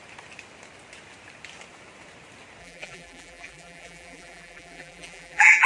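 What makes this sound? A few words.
rooster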